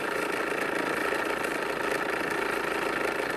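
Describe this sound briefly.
Small live steam engine running under steam, a steady, unbroken hiss.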